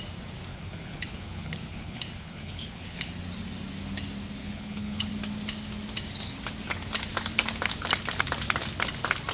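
A military band marching between tunes. Sharp clicks come about twice a second over a low, steady rumble, and the clicking turns fast and dense over the last few seconds.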